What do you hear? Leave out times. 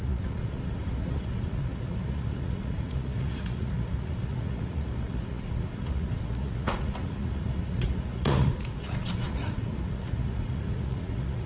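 Chef's knife cutting up a raw chicken on a bamboo cutting board.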